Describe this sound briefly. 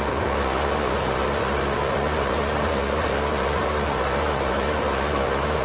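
Cessna 152's four-cylinder Lycoming engine and propeller running at a steady pace in flight, heard from inside the cabin as a constant drone.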